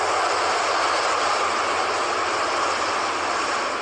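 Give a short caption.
Strong wind rushing steadily ahead of a hurricane's landfall, swelling and easing in slow gusts.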